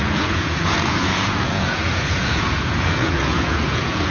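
Several 250-class motocross bikes running and revving together on an indoor dirt track, a loud, continuous engine racket.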